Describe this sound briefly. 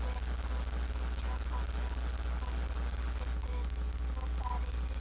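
Steady low electrical hum with static hiss and fast, evenly spaced clicking: noise from the microphone and recording chain.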